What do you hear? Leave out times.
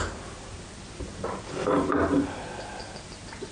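Whisky poured from a small glass sample bottle into a stemmed nosing glass.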